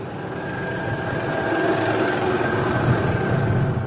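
A motor vehicle passing close: engine and road noise with a steady whine, growing louder over the first two seconds and then holding before cutting off abruptly.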